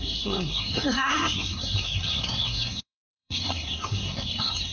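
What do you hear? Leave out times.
A small flock of chickens, mostly half-grown chicks with a few adult birds, calling around the yard.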